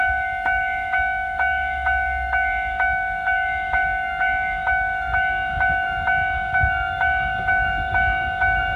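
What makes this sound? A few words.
crossing bell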